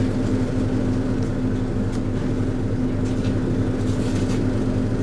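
Steady low electrical hum inside a Roslagsbanan X10p electric train car standing at a station with its door open, from the train's onboard equipment, with a few faint clicks.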